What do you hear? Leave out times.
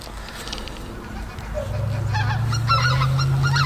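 Geese honking over and over.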